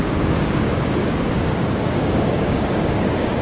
牡丹灣, Mudan Township - In the bay
In the bay, Sound of the waves
Zoom H2n MS+XY